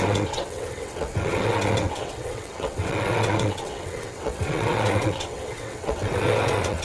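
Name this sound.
metal shaper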